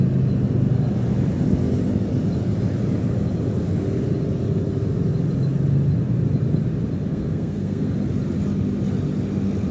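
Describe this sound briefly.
Motorcycle engine running while being ridden, a steady drone whose pitch rises and falls slightly with the throttle.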